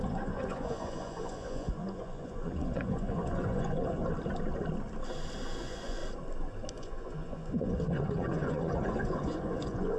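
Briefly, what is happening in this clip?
Scuba diver breathing through a regulator underwater.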